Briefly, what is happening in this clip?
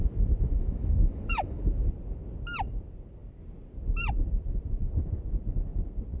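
Roe deer calling by mouth through cupped hands.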